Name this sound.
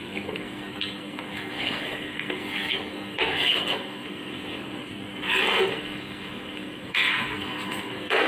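spatula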